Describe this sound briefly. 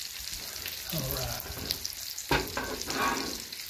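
Pork butt steaks in barbecue sauce and grease sizzling on a hot Blackstone flat-top griddle, a steady frying hiss. A few light clicks and knocks.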